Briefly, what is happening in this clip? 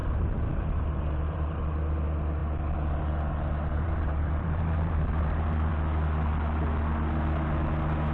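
John Deere 7710's 8.1-litre six-cylinder diesel engine running steadily with a deep, even note.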